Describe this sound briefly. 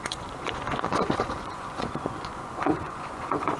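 Birds pecking and cracking seed at a feeder.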